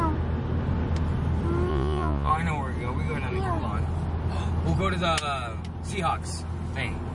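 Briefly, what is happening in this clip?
Tuned BMW M235i's turbocharged straight-six accelerating hard.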